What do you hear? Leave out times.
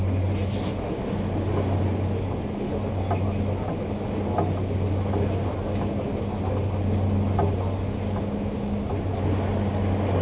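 High-speed passenger ferry under way, heard from inside the passenger cabin.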